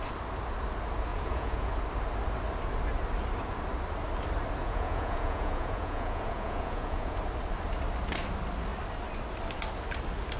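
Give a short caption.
Steady wind noise buffeting a small camera microphone, a low rumble under a constant hiss.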